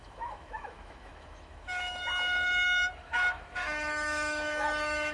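Air horn of an approaching LDH diesel-hydraulic locomotive sounding three blasts: one of about a second, a short toot, then a longer blast with a lower note.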